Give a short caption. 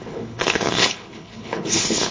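A deck of playing cards being shuffled and handled: several short rustling runs of the cards with sharp snaps and clicks between them.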